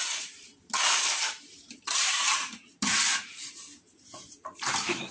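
A broad putty knife scraped repeatedly against the rim of a plastic bucket, wiping off wet white ceiling mix, in a series of rasping strokes about one a second.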